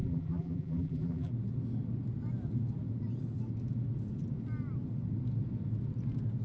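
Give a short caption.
Steady low cabin noise of an Airbus A330-300 on descent, airflow and its Rolls-Royce Trent 772B engines heard from a window seat inside the cabin.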